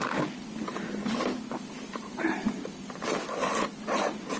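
A knife blade scraping and cutting along the sealed edge of a small cardboard box, in a series of short, irregular scratches and crackles of the packaging.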